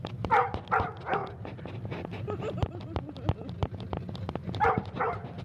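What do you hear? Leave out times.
Lifted 1982 Chevy pickup's engine revving hard during a truck pull.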